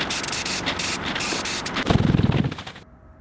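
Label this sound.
spray can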